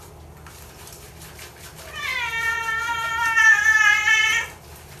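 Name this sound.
cat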